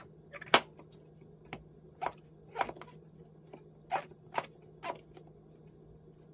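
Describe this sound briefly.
Chef's knife slicing king oyster mushrooms lengthwise on a plastic cutting board: irregular knocks of the blade meeting the board.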